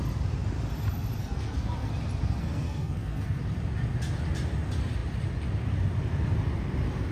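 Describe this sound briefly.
City street traffic: motorbikes, tuk-tuks and cars passing in a steady rumble, with people's voices in the background.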